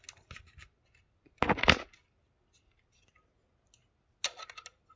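Pistol-calibre cartridges being pressed by hand into a Grand Power Stribog magazine, each round clicking as it snaps down into place. There are two louder clusters of clicks, about two seconds in and again near the end, with faint clicks between.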